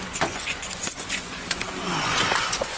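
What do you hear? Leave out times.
Rustling and clicking of clothing and gear rubbing against a chest-worn body camera as its wearer climbs into a patrol car.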